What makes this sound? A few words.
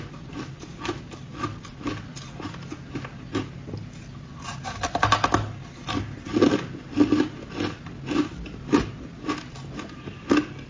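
ice chewing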